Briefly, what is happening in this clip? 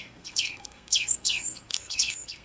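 Canary nestling begging to be fed.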